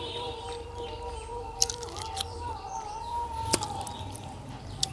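Eating by hand: a few sharp mouth clicks and smacks as curry and rice are mixed on a steel plate and eaten with the fingers, over faint bird chirps in the background.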